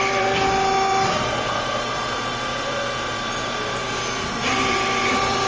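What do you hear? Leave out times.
The hydraulic power unit of an Accurpress Edge 120-ton CNC hydraulic press brake running with a steady hum.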